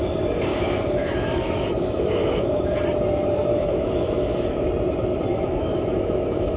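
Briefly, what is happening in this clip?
Small electric motors and gearboxes of radio-controlled toy construction machines, a wheel loader and bulldozer, running with a steady grinding rasp, with short motor whines that switch on and off and change pitch as the machines move and work their buckets.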